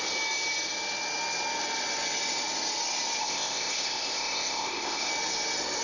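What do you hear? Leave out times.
RIDGID R45171 10-inch compact table saw with its 15-amp motor ripping a 2x6 pine board lengthwise along the fence.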